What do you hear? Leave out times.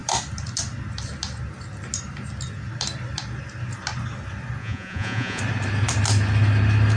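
Scattered small clicks and taps of a mobile phone's circuit board and small parts being handled on a bench.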